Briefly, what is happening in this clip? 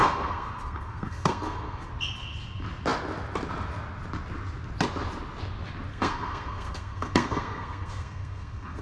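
Tennis rally on an indoor hard court.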